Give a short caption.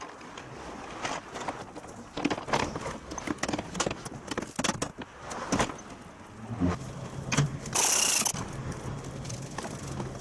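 Hand tools working on metal truck-body fittings: rapid clicks and clinks of a ratchet, screwdriver and metal hardware.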